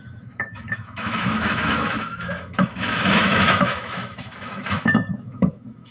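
Greasy metal parts of a Mitsubishi Canter truck gearbox being handled and pulled apart. There are a few sharp metal clinks and two rattling, scraping stretches of about a second each.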